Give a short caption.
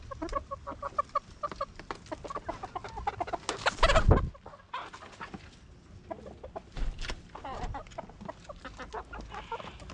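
Domestic hens clucking and calling, with scattered scraping and handling noise.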